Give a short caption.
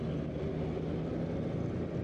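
Motorcycle engine running steadily while riding, with wind and road-traffic noise.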